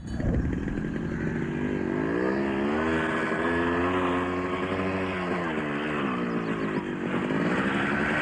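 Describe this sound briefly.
Motorcycle engine running through a series of cuts.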